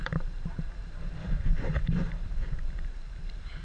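Swimmers splashing and sloshing through cave water, with two sharper splashes about a quarter second in and about two seconds in, over a steady low rumble.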